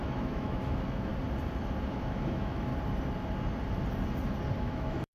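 Lorry engine running steadily, with an even rush of noise. Near the end the sound cuts out for a moment, then comes back as a louder, deeper engine rumble.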